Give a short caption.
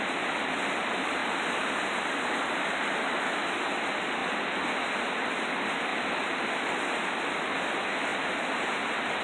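River whitewater rushing through a rapid: a loud, steady rush of water that holds without a break.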